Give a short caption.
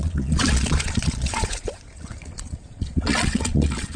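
Shallow muddy water trickling and sloshing over sand and bamboo sticks, with irregular splashes and slaps as trapped fish thrash in it.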